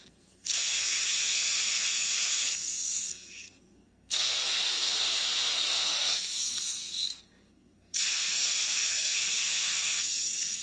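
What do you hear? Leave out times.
Two phones running the Talking Carl app repeat each other's sound back and forth.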